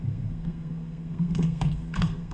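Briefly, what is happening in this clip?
Irregular computer mouse and keyboard clicks, a few at a time, over a steady low hum.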